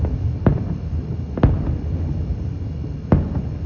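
Aerial firework shells bursting: three sharp booms, roughly one to two seconds apart, with a fainter pop just before the first, over a low continuous rumble.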